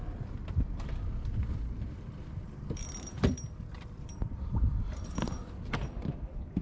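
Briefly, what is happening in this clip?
Knocks and clatter of fishing gear being handled on a boat's deck (landing net, bucket, rods).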